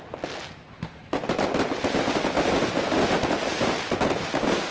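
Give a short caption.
Fireworks display.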